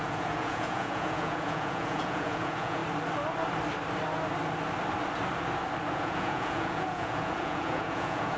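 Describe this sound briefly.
Steady roar of a commercial gas wok burner at high flame, together with the hum of the kitchen's exhaust hood fan.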